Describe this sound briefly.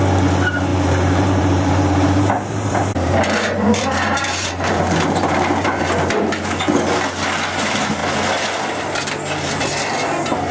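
Large tracked excavator's diesel engine running steadily under hydraulic load, with irregular knocks and clatter of scrap iron and wood debris as it works the pile.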